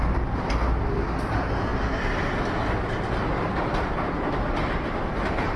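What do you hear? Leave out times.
Container wagons of a long freight train rolling past close by: a steady rumble of steel wheels on the rails, with scattered clacks.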